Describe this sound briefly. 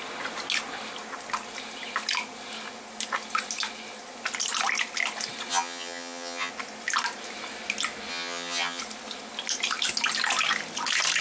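Thin stream of tap water running into a stainless steel bowl while hands swish and rub pieces of pufferfish skin in the water, with irregular splashes and sloshes.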